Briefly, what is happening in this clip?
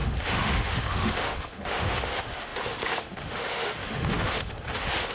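Gusty wind buffeting the microphone with an uneven rumble, and crackling and cracking throughout.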